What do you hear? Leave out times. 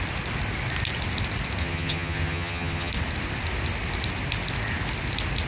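Steady rain: a hiss sprinkled with many sharp ticks of single drops.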